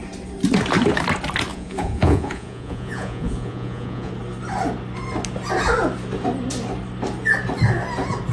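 Mini double doodle puppy whimpering and yipping in short bursts in a plastic tub. About a second in there is a loud clatter of the tub and handling as the puppy is set in, then a knock.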